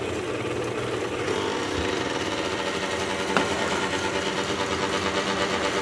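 KitchenAid stand mixer running, its wire whisk beating egg whites in a stainless steel bowl while sugar is added: a steady motor whir with a fast, even beat. A single light click about three seconds in.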